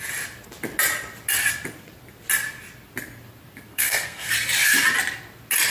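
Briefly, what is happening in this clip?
Steel fencing blades clinking and scraping against each other in quick exchanges of parries and hits.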